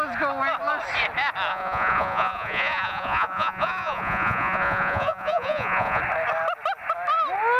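Excited whooping and exclaiming from the pilot and passenger of a weight-shift microlight trike, over a steady rush of wind on the microphone. The engine is shut off and the trike is gliding down through a steep wing-over.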